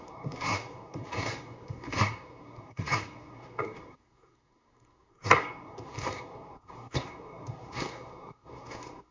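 Kitchen knife slicing peeled fresh ginger root on a wooden cutting board, each cut ending in a knock of the blade on the board, a little more than one cut a second, with a short pause about halfway through.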